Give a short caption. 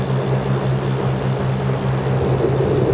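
A Lazair ultralight's twin engines and propellers drone steadily in cruise flight, heard from the open cockpit with air rushing over the microphone.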